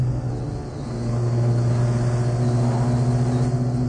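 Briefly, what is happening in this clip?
Car engine heard from inside the cabin, running at steady revs with a low hum over road noise.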